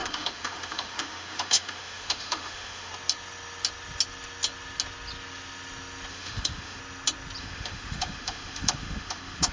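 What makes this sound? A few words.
wrench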